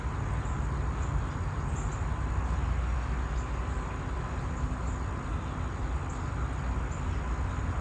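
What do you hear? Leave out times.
Outdoor rural dawn ambience.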